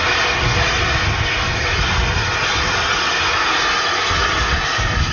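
Steam locomotive at close range giving off a loud, steady hiss of steam, with uneven low rumbling beneath it.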